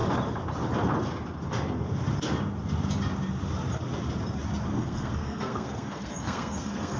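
Diesel cargo truck engine running as the heavily loaded truck drives slowly past at close range, with two short knocks about one and a half seconds in.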